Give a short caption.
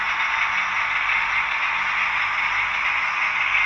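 Märklin H0 model train running on the layout track.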